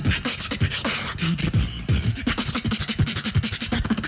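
Human beatboxing into a handheld microphone: a dense, fast stream of mouth-made drum strikes, with short deep bass kicks that fall in pitch mixed with sharp snare and hi-hat sounds.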